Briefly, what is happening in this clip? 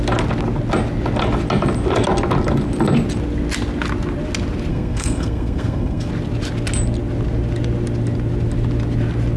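Small metal clicks and rattles of the XP-LOK tensioning blocks and their steel tensioning wire being handled as the blocks are loosened and the excess wire pulled free.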